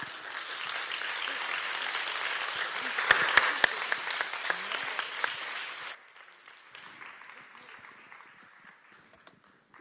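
Audience applause in a hall, with a few loud close claps near the middle. It stops fairly abruptly about six seconds in, leaving a faint, fading tail.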